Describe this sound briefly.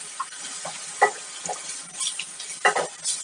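Thick masala gravy with chicken liver being stirred with a spatula in a steel pan, giving a few short wet plops and squelches as it simmers.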